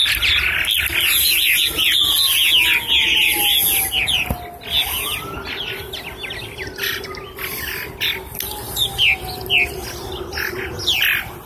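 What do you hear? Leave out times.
A colony of purple martins calling at once.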